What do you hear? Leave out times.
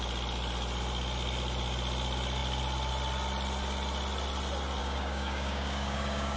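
Kubota MU5501 tractor's four-cylinder diesel engine running steadily as it pulls a heavily loaded trailer, growing slightly louder as it draws closer.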